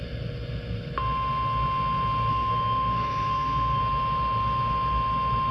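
The NOAA Weather Radio warning alarm tone (about 1050 Hz) for the required weekly test, played through a Midland weather radio's speaker: one steady, unbroken high tone that starts sharply about a second in.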